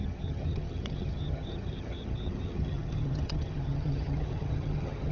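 An insect chirping in a high pitch about four times a second, fading out a little past the middle, over a low steady rumble. A single sharp click about three seconds in.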